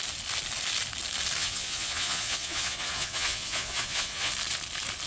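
Water from a single-jet plaza fountain shooting up and splashing back down onto tiled paving: a steady hiss of falling water with crackly spatter.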